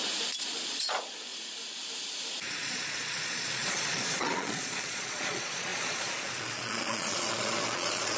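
Oxy-fuel cutting torch hissing steadily as it burns through thick steel plate, with a few sharp cracks in the first half.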